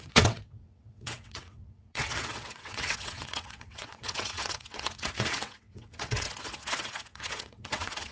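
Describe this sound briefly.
Small plastic zip-lock bags of shoelaces crinkling in irregular bursts as they are handled and squeezed.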